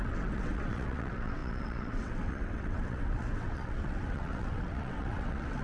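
Busy city street ambience: a steady rumble of road traffic from passing cars and buses.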